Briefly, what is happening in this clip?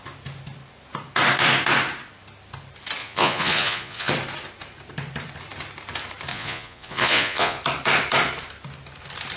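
Metal spoon pressing and scraping a sticky, seedy chocolate mixture flat on baking paper over a tray: irregular scrapes, taps and paper crinkles coming in clusters.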